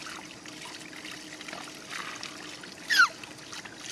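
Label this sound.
trickling water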